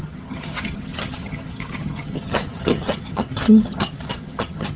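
Close-miked chewing of a crisp pan-fried hash brown: many small crunchy crackles, and a short low hum from the eater about three and a half seconds in.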